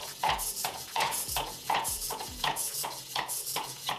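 Bittle, Petoi's small servo-driven robot dog, walking on a wooden table: a steady clatter of its plastic legs and feet tapping the tabletop, about three taps a second.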